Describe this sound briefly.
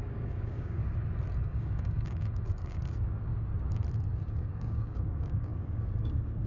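Steady low rumble of a Maruti Suzuki car cruising on a highway, heard from inside the cabin.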